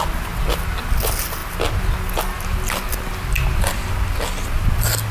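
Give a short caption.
Close-miked chewing and biting of crunchy food, green papaya salad.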